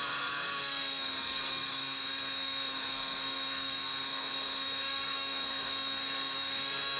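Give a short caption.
Electric brushless motor and pusher propeller of a Bixler 3 foam FPV plane in flight, picked up on board: a steady whine of several stacked tones whose pitch shifts in steps a few times.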